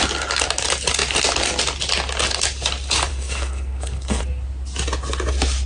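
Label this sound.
paper envelope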